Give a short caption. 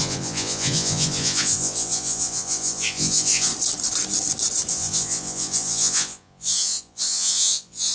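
A toothbrush scrubbing the grimy metal housing of a small electric motor in quick back-and-forth strokes.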